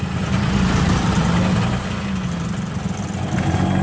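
Auto-rickshaw engine running steadily as it drives along a street.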